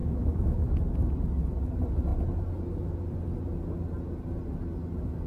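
Car driving along a narrow country lane, heard from inside the cabin: a steady low engine and road rumble.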